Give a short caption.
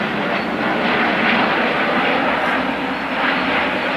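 Airbus A380 airliner on landing approach passing low overhead, its four Rolls-Royce Trent 900 turbofan engines making loud rushing jet noise.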